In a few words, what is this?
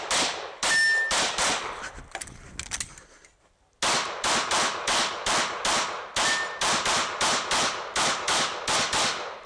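pistol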